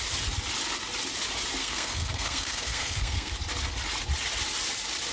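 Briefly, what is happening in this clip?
Aluminium foil crinkling and crackling as it is folded and pressed by hand around a pork belly in a double wrap.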